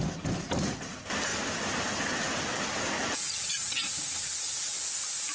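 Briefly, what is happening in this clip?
Cooking sounds in quick succession: knife work on a wooden chopping board.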